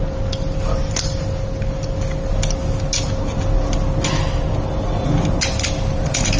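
A dozen or so sharp, scattered clicks and taps as a Samsung J1 phone's circuit board is fitted into its plastic housing and pressed into place, over a faint steady hum.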